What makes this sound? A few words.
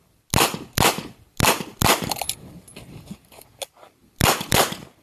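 revolver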